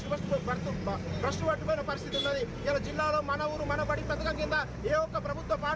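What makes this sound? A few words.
man speaking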